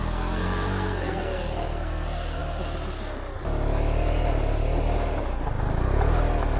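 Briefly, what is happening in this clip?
KTM Duke 250 single-cylinder engine revving hard, over and over, as the bike is pushed and ridden out of deep snow.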